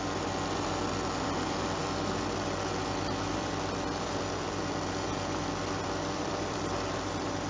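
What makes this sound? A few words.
paramotor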